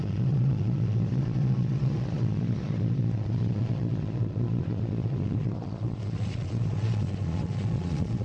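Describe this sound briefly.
Class 68 diesel-electric locomotive's Caterpillar V16 engine running loud and steady, heard from inside a passenger coach of the train it is hauling.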